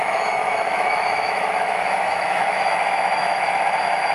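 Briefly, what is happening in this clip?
Proto-Sound 2.0 system of an MTH O-gauge CSX SD40-2 model diesel locomotive, playing a steady diesel engine idle through the model's small speaker.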